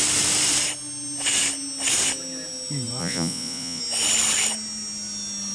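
CNC engraving machine's spindle whining steadily, its pitch slowly falling as it spins down after the engraving. It is broken by several short bursts of hiss, the longest at the start.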